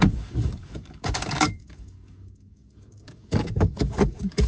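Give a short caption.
Handling noise from a person climbing into a car seat with an armful of bags: bags and clothing rustling, keys jangling, and repeated knocks and bumps against the seat and door.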